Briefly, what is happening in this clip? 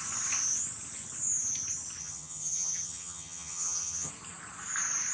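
Steady, high-pitched insect chorus that wavers slightly in pitch, with a few faint rustles.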